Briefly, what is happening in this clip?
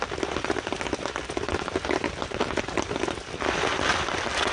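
Heavy rain falling on a tarp shelter, many separate drops hitting close by over a steady hiss.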